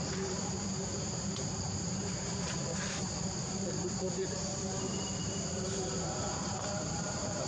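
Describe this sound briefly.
Steady, high-pitched insect chorus drones continuously.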